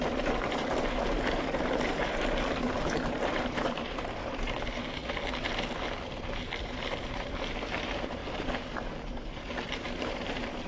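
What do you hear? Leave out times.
Mountain bike riding over a dirt singletrack: tyres rolling on dirt and gravel, with a continuous fast clatter of chain and drivetrain rattle.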